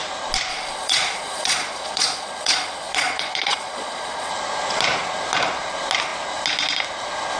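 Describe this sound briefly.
Hand hammer striking red-hot steel on an anvil, forging the flat blade of an ice spud bar.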